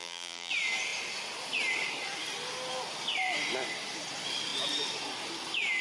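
A faint bird calling over and over in the background. There are four calls, each a quick downward sweep that settles into a short held note, coming every one to two seconds.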